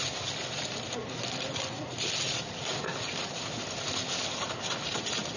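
Aglaonema leaves rustling and brushing together as the plant's stems are handled and pulled apart, with scattered small clicks.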